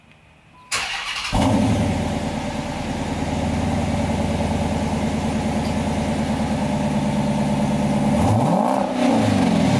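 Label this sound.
car exhaust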